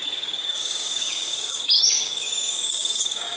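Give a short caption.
A steady, high-pitched insect drone in summer woodland.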